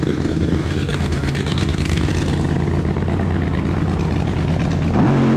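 Drag race car's engine running loud and steady with a rapid rattling beat, then a quick rev, rising in pitch, near the end.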